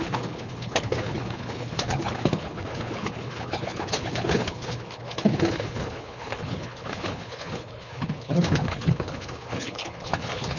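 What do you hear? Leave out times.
A flock of domestic pigeons cooing in a wire-mesh loft, with wing flaps and many scattered sharp clicks and knocks as the birds jostle.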